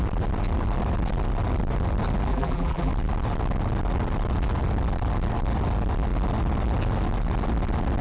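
Suzuki Marauder 125's single-cylinder four-stroke engine running steadily through its original stock exhaust while the bike rides at road speed, loud and even throughout, mixed with wind noise on the microphone.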